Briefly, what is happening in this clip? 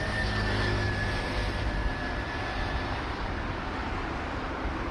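Steady outdoor rumble and hiss from wind on the microphone, with a faint drone of distant machinery.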